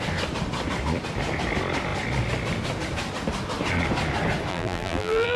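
Steam train running with a rhythmic clatter. About four and a half seconds in, a steady held whistle sounds over it.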